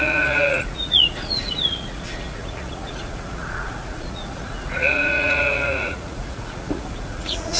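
Sheep bleating twice, each bleat about a second long and wavering, roughly five seconds apart. Brief faint bird chirps fall between and after the bleats.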